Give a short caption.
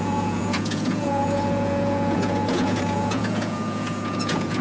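JCB 3DX backhoe loader's diesel engine running steadily, heard from inside the cab. A whine breaks off and returns several times as the hydraulics swing the backhoe arm, and there are a few metallic clunks.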